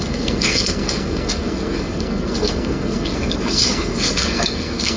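Close, wet mouth sounds of eating stewed pig tail: scattered sucking, smacking and squelching clicks as the soft meat and skin are pulled off the bone, over a steady low hum.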